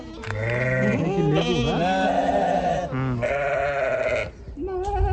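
Several goats bleating, their calls overlapping from about half a second in, with a short pause and then another bleat near the end.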